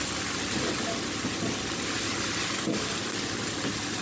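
Sliced leek, onion and mushrooms sizzling steadily in hot oil in a frying pan as they are stirred with a wooden spatula, with one soft knock about three seconds in.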